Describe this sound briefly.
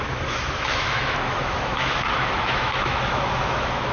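Pick-up ice hockey on an indoor rink: skates scraping the ice and scattered sharp clacks of sticks and puck over a steady low hum.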